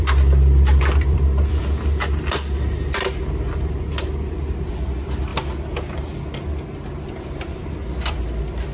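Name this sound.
printer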